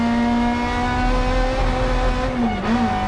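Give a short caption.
Toyota KE70 Corolla's 4A-GE twin-cam four-cylinder engine running hard at high revs, heard from inside the stripped race cabin. Its note climbs slowly through long pulls.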